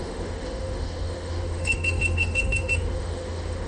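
GoPro Hero 8 action camera beeping: a quick run of about six short, high beeps, about five a second, over a low background hum.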